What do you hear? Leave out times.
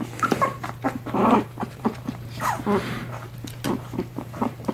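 Three-week-old Chihuahua-mix puppies giving short whimpers and little growls.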